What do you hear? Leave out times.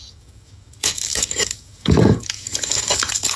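Clear packing tape being pulled and torn off a cardboard sleeve wrapped around a stack of plastic trading-card holders.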